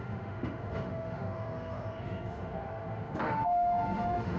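Inside an MTR M-Train car, a steady whine from the train as it comes to a stop. About three and a half seconds in there is a sharp knock as the doors open, followed by a two-tone door chime, sounded twice.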